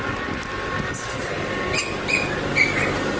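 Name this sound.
frying oil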